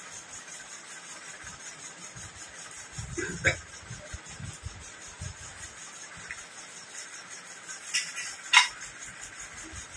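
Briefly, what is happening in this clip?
A stainless steel spoon and bowl clinking against a steel plate while dal is served onto rice.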